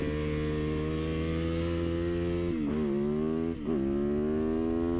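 Yamaha YZ450FX supermoto's 450 cc single-cylinder four-stroke engine pulling hard under acceleration. Its pitch climbs, drops sharply about two and a half seconds in and again about three and a half seconds in, and climbs again after each drop as it shifts up through the gears.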